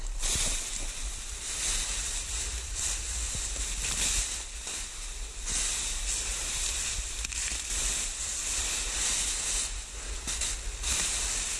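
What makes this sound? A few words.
balloon envelope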